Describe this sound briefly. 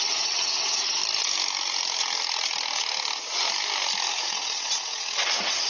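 Small motor and gearbox of a DIY model tractor running with a steady clicking, ratcheting whir.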